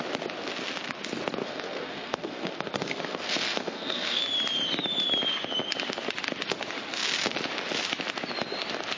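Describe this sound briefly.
A barrage of fireworks and firecrackers going off near and far, a dense, continuous crackle of bangs.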